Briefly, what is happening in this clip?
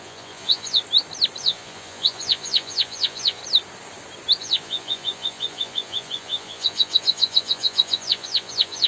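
White-headed munia singing: a few single sharp notes.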